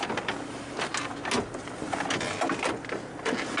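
Clicks and knocks of a Range Rover Sport's plastic glove box catch and lid being opened and handled: about half a dozen short, sharp clicks spread over a few seconds.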